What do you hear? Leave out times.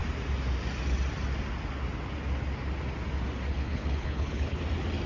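Busy city-street traffic: a steady rumble and wash of passing vehicles.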